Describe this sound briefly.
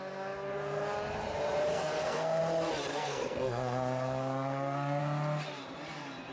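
Historic rally cars at full throttle, one after another. Each engine revs up in a rising whine and drops back at every gear change, over and over.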